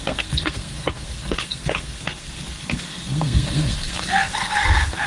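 Garlic and ginger sizzling in hot oil, with a spatula stirring and clicking irregularly against the pan. A chicken calls near the end.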